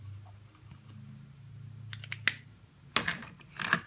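Felt-tip marker scribbling faintly on a craft mat, then a few sharp clicks and taps as the marker is handled, over a low steady hum.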